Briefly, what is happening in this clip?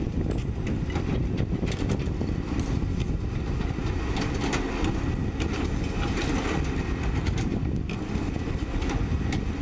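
CAT 320D hydraulic excavator working: its diesel engine runs steadily under load while the steel bucket scrapes and knocks against loose breccia stone.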